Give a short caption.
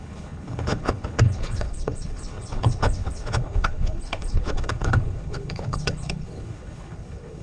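Steel chisel paring dovetail waste by hand: irregular sharp clicks and knocks as the edge cuts into the wood and chips split away.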